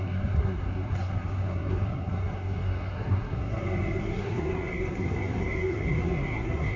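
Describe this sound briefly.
Hamburg U-Bahn DT4 metro train running, heard from inside the carriage: a steady rumble of wheels on track.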